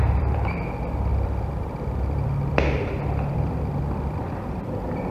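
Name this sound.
pliers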